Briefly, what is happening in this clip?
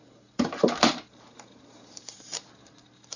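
Short rustles, clicks and light knocks of craft supplies being handled and set down on a tabletop.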